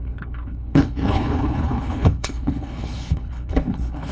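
A cardboard box being opened by hand. A sharp knock about a second in is followed by about a second of scraping and rustling cardboard, then two more knocks and softer handling.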